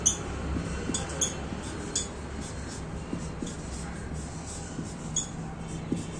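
Whiteboard marker squeaking and tapping on the board in short, irregular strokes as a grid of small boxes is drawn, over a faint low room hum.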